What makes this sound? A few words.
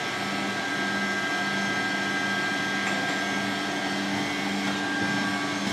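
edge bander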